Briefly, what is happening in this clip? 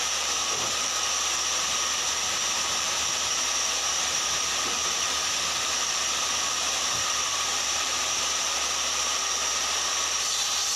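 Table saw running with a steady high whine.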